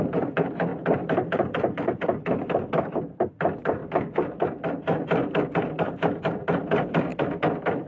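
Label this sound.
boat hull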